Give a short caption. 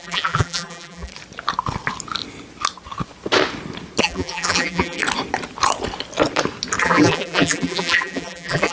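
A person biting and chewing candy, a dense run of irregular crunchy clicks with no pause.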